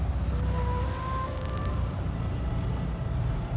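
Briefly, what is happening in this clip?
Street traffic: car engines running as cars drive past, a steady low rumble.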